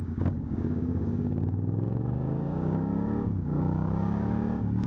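Yamaha MT-07's parallel-twin engine pulling under acceleration, heard from the rider's seat. Its note climbs, falls sharply about three and a half seconds in, then climbs again.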